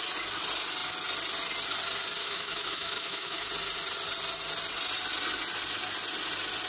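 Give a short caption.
A small electric motor driving an old pillar drill through bicycle and lawnmower chains and sprockets on a sewing-machine treadle stand, running steadily with a mechanical whir.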